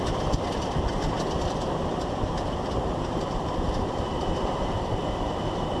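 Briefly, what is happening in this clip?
Underside of a Jeep Wrangler YJ on the move: steady road and drivetrain rumble from around the Corporate 14-bolt rear axle and tyres. It carries many faint rattling clicks and a thin steady high whine.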